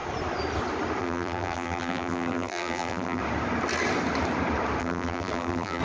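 Handling noise from wiring a ceiling fan: a few short scrapes and clatters as the lead wire is pulled through the downrod and canopy and the fan parts are moved, one about three seconds in, one at four seconds and a quick pair near six seconds, over steady background noise.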